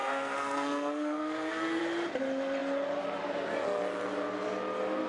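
Race car engine pulling hard, its pitch climbing. About two seconds in, an upshift drops the pitch sharply, then the engine pulls on.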